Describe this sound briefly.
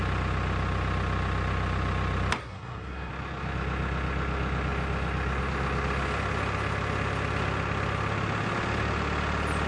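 Heavy engine, most likely the crane working the grab bucket, idling steadily.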